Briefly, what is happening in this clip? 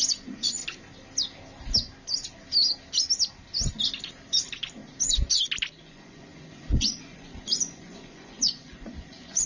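Male crimson sunbird calling and singing.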